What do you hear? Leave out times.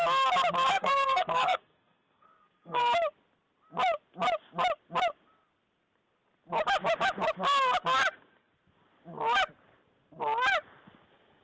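Hand-blown goose calls imitating Canada geese, sounding fast runs of honks and clucks in several loud bursts.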